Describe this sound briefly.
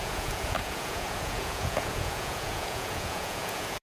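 Steady rushing outdoor noise, like running water.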